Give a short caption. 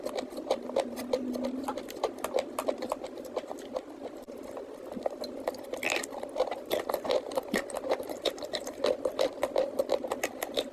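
Close-miked crunching and chewing of a soft grey block of chalk being bitten and eaten.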